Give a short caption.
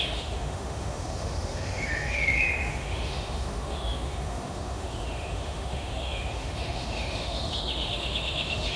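Wild songbirds singing in the forest.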